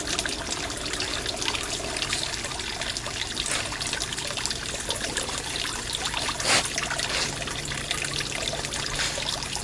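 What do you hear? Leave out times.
Water trickling and pouring as the soft dirty-water bag of a Platypus GravityWorks gravity filter is dipped into a garden pond and filled.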